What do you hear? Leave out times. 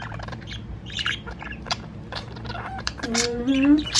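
Budgerigars chattering.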